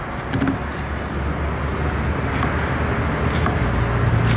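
Chef's knife slicing a red onion on a plastic cutting board: a few separate sharp taps of the blade on the board, spaced irregularly, over a steady low background rumble.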